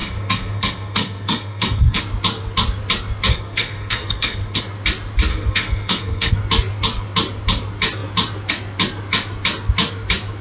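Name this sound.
ticking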